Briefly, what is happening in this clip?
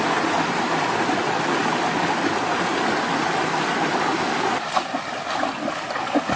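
A loud, even rushing noise of foliage being handled starts suddenly and fades to a steady background hiss. Later there are five sharp knife chops into taro corms.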